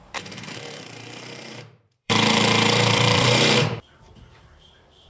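Cordless impact driver running in two short bursts to drive a screw home: a quieter run, then a louder one of about a second and a half that stops abruptly.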